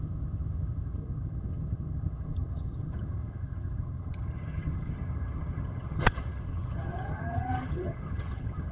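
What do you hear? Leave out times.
Golf club striking a ball off the tee.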